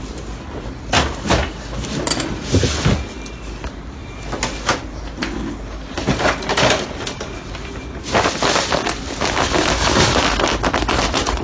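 Plastic parts of a laser toner cartridge being handled on a wooden table: a few scattered clicks and knocks, then, for about the last five seconds, a dense run of rapid clicking and crinkly rustling.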